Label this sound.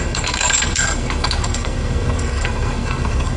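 bolts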